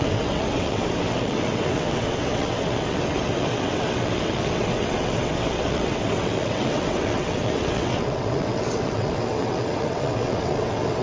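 A handheld gas torch's flame hissing steadily as it reheats a glowing glass gather on a punty rod, over the steady roar of the glass shop's burners. The higher hiss stops about eight and a half seconds in, leaving the lower roar.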